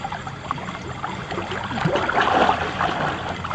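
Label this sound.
water splashing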